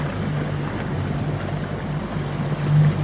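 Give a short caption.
Boat engine running steadily with a low hum, over the wash of water along the hull.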